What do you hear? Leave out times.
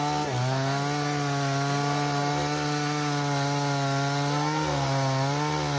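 New NewWest chainsaw with a 22-inch bar cutting through a thick sonokeling (Indonesian rosewood) log, the two-stroke engine held at high revs.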